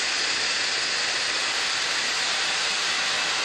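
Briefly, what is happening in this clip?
Nickel Plate Road 2-8-4 Berkshire steam locomotive venting steam.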